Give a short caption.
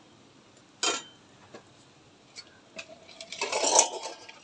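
A steel ladle clinks and scrapes against a steel bowl of neyyappam batter as batter is stirred and scooped. There are a few sharp clanks.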